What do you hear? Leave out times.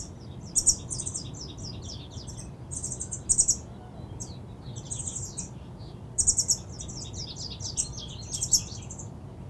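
Small songbirds chirping.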